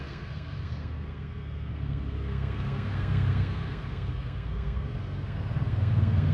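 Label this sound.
engine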